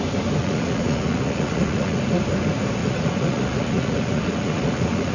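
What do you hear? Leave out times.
Steady low idling-engine rumble with an even hiss, heard from inside a stationary car.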